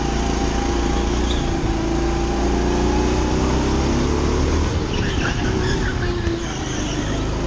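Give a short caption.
Go-kart motor heard from onboard, its pitch rising and falling over and over as the kart speeds up and slows down around the track.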